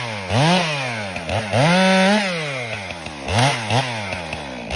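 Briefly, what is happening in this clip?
Two-stroke chainsaw cutting up a felled tree.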